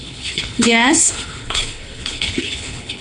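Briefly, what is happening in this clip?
Spoon stirring sugar-coated strawberry pieces in a stainless steel pan, with scattered grainy scrapes and taps against the metal; the sugar crystals are not yet melted.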